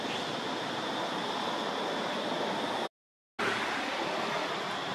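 Steady outdoor background hiss, broken by a sudden half-second gap of complete silence about three seconds in.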